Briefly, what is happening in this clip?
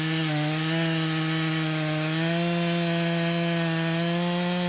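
Two-stroke petrol chainsaw with a tungsten chain running at full throttle as it cuts through logs.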